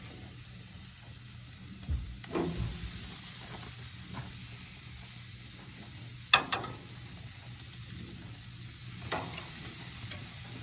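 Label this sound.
grill sizzle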